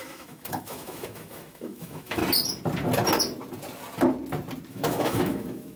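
Hands rummaging through debris in the trunk of an old Triumph Spitfire: irregular rustling and knocking, with a couple of short high squeaks in the middle and a sharp knock about three and a half seconds in.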